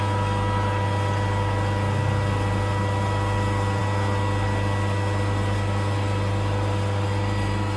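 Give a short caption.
Workshop machine running with a steady electric hum: a strong low drone with several fainter steady tones above it, unchanging throughout.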